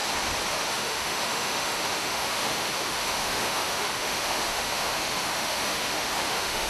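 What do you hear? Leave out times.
Steady rushing of a tall, slender waterfall pouring down a rock face and splashing into a plunge pool.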